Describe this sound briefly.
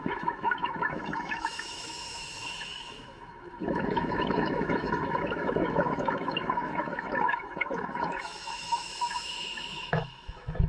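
Scuba diver breathing through a regulator underwater: short hissing inhalations through the demand valve alternate with longer rumbling bursts of exhaled bubbles, about five breaths.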